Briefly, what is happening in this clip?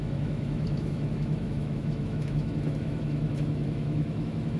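Interior sound of a 2010 Scania K230UB bus under way: the rear-mounted five-cylinder diesel engine runs steadily, its note swelling and easing as the bus pulls away and slows, with road and body noise underneath.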